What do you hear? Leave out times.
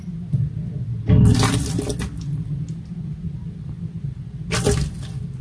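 Pixie frog (African bullfrog) lunging at king worms in damp soil.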